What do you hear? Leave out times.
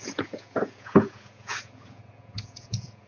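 Hands handling a cardboard trading-card box: scattered light clicks, taps and rustles.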